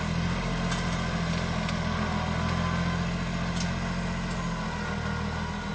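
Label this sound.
tractor engine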